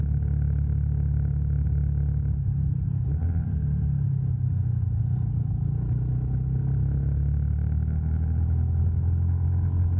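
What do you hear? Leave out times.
Small single-cylinder motorcycle engine running while riding.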